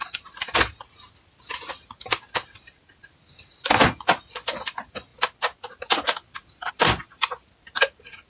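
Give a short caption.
Irregular small clicks and knocks of plastic gears and parts being handled and fitted by hand in a Samsung three-disc changer's door mechanism, with three louder knocks among them.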